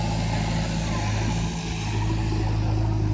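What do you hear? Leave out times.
Diesel engines of a JCB 3DX backhoe loader and a Mahindra Arjun 555 tractor running during mud loading.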